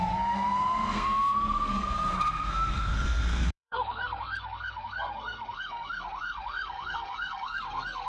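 Emergency-vehicle siren in a slow wail, falling near the start and then climbing steadily. After a sudden cut, a different siren sounds in a fast yelp, rising and falling about three times a second.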